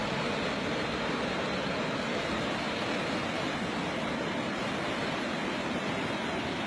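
Steady rushing of fast-flowing river water, an even noise with no breaks.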